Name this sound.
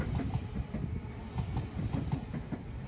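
train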